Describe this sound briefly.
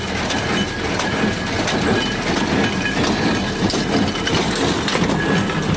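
New Holland BC5060 small square baler running as it bales straw, its feeder and plunger mechanism clattering continuously, driven off the tractor's PTO shaft.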